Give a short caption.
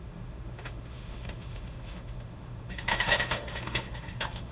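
Small clicks and taps of bench work.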